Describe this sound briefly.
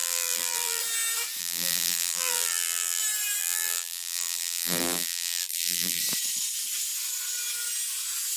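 Angle grinder with an abrasive cutting disc cutting through a steel knife blank. It gives a continuous loud hiss, and the motor's whine falls and rises in pitch as the load on the disc changes.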